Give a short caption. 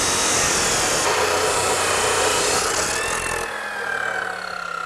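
Abrasive chop saw starting with a rising whine.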